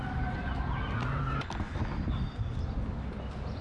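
A faint siren wailing, its pitch sliding slowly up and down, that cuts out a little under two seconds in, over a steady low rumble.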